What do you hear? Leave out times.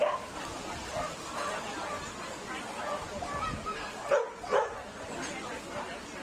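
A dog barking in short, sharp barks, about seven in all.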